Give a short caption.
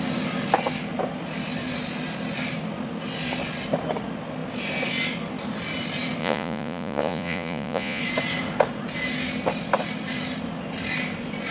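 Hand ratchet clicking in repeated short strokes, with pauses between them, as bolts are turned on a Kubota B1502 tractor's front axle gear housing. A few sharp metal clicks and a steady low hum run underneath.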